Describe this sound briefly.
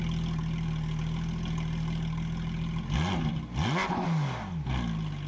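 A car accelerates away through several upshifts, its engine note climbing and dropping at each shift.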